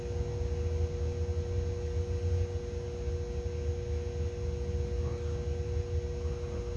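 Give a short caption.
Steady background hum: two constant tones held over a low rumble, with a few faint knocks.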